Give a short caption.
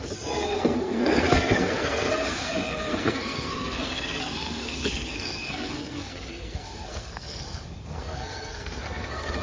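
Small electric motors and gearboxes of radio-controlled rock crawler trucks whining, the pitch rising and falling with the throttle as they climb over rocks, with a few short knocks.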